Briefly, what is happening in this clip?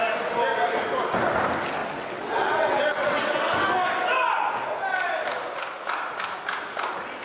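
Crowd and cornermen shouting indistinctly in a large hall during a cage fight, with scattered thuds of strikes landing and bodies hitting the canvas.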